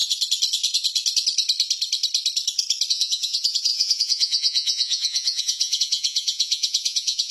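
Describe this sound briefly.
A Fischer's lovebird singing its long ngekek: a continuous, rapid, high-pitched chatter that runs almost without pause.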